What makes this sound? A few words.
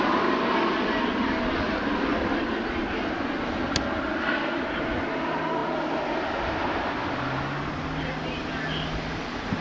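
aircraft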